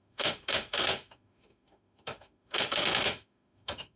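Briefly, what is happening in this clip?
Electric typewriter being typed on.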